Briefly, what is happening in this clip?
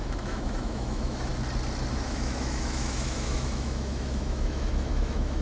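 Vehicle driving, heard from inside the cab with the windows up: a steady engine and road rumble.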